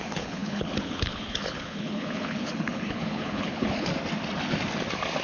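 Steady rush of running water from a small creek, with a few sharp knocks about half a second in.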